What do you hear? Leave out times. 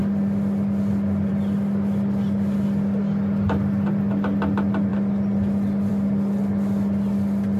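A steady low hum.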